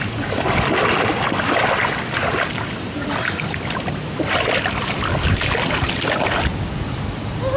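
Muddy pond water sloshing and splashing in irregular bursts as hands grope through it underwater, feeling for fish. The splashing stops abruptly about six and a half seconds in.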